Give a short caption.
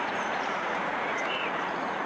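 A few short bird chirps over a steady rushing background noise.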